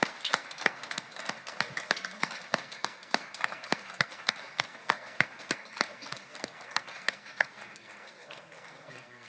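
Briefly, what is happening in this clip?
A roomful of people applauding together, with some sharp single claps standing out close by.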